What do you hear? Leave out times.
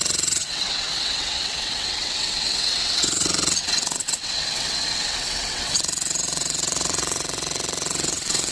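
Bosch GSH 11 E electric demolition hammer chiselling into concrete: a continuous rapid hammering.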